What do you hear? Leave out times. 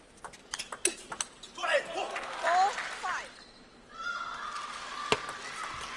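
Table tennis rally: after a quiet moment.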